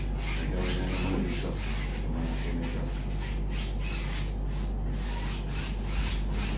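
A long hand tool rubbed back and forth across the face of a large painting board: a rhythmic rubbing or scraping, about two to three strokes a second, over a steady low hum.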